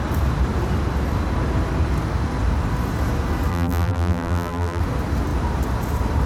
Wasteland, Anderlecht, Belgien - Echos in a Wasteland in Anderlecht
Talking to the red-brick walls: Echoes in a wild field with wedding noises in the distance
Anderlecht, Belgium, 15 October 2016, 16:49